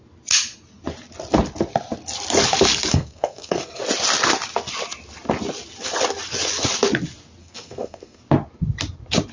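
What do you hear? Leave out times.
Plastic shrink wrap being torn and pulled off a trading card box.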